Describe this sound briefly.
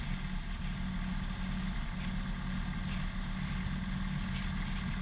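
Harley-Davidson Dyna Fat Bob's V-twin engine running steadily at low revs, heard up close from a camera mounted on the bike.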